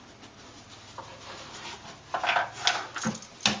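Bed bug detection dog working close by: short bursts of sniffing, rustling and light clinks in the second half, after a quiet start.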